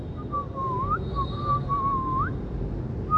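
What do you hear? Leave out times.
A person whistling to call a puppy: a string of short held notes, several ending in a quick upward flick.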